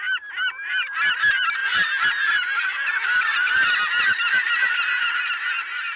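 A flock of birds calling, many short calls overlapping more and more densely from about a second in, with scattered sharp clicks among them.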